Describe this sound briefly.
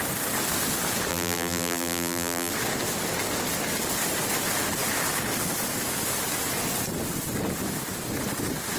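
Steady rushing of wind over the microphone of a camera carried by a skier descending a piste, mixed with the hiss of skis running on packed snow.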